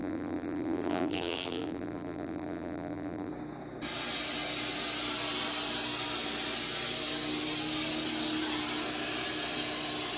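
Lightsaber sound font played through the saber's speaker: a low steady hum with one swing swell about a second in. About three and a half seconds in, a loud steady hiss sets in suddenly and holds, as the blade flares white.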